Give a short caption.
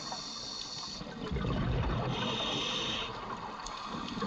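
Scuba diver breathing through a regulator.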